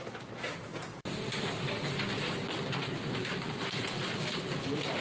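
Footsteps of several people walking on a hard hallway floor, irregular light taps over a low room hum.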